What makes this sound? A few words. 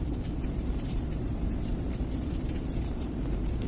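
background rumble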